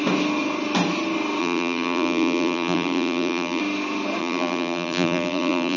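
Notebook-making machine running with a steady motor hum, with a few sharp clunks as notebooks are fed through it.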